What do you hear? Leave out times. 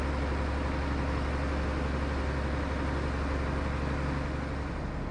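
Ferry boat's engine running steadily under way, with the rush of water churning in its wake.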